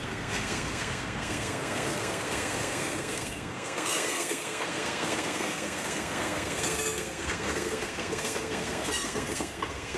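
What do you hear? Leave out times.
Freight cars (covered hoppers and gondolas) rolling past, their steel wheels clicking over the rail joints in a steady loud rumble.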